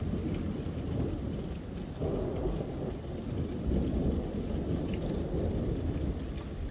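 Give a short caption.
Steady rain falling.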